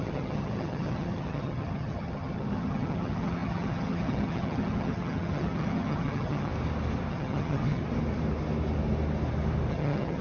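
Steady low mechanical drone with a deep hum, a machine running continuously.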